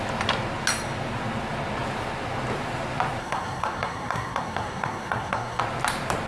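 Cutlery tapping on a plate: a couple of light clicks early on, then a quick, even run of sharp clicks, about three a second, from about two and a half seconds in.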